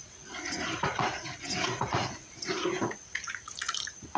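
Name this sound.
pouring liquid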